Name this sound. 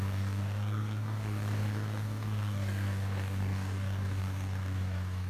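snowcat engine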